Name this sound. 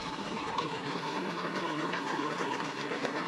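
engine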